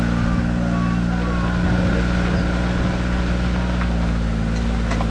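A vehicle engine running steadily, a loud, even low drone that does not rise or fall.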